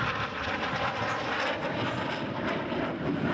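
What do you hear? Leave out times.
Dassault Rafale fighter in flight, its two Snecma M88 turbofan engines making a loud, steady jet noise.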